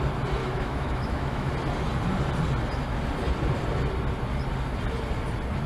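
Freight train tank cars rolling past close by: a steady rumble of steel wheels on the rails.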